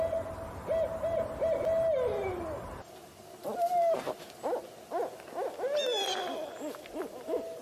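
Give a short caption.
Owl hooting: a quick run of short hoots ending in a falling note.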